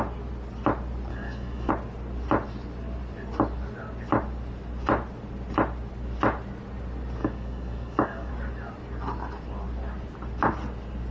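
Kitchen knife slicing a large mushroom thin on a cutting board, the blade knocking the board with each cut. About a dozen sharp knocks, roughly one a second, with a longer pause before the last one.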